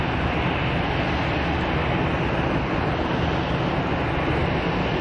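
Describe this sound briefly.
Airbus A320 jet engines running as the airliner rolls onto the runway.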